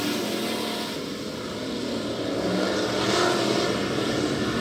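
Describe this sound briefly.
A pack of dirt late model race cars running flat out around a dirt oval, their V8 engines blending into one loud, continuous sound.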